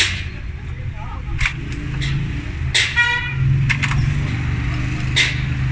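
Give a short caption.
Sharp metal-on-metal clicks and taps, several spread through, as hand tools work the plunger assembly of an inline diesel injection pump, over a steady low hum.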